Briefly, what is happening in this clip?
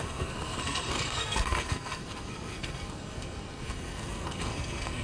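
Sailing yacht under way.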